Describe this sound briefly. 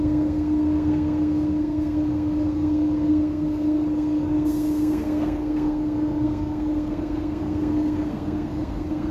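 DFW Skylink people-mover train running along its elevated guideway: a steady whine over rolling noise.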